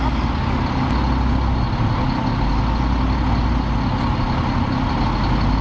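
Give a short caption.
Heavy wheeled armored military truck driving over rough, muddy ground, its engine running with a steady low rumble.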